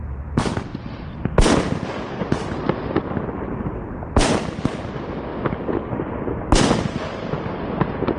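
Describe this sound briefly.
Aerial fireworks display.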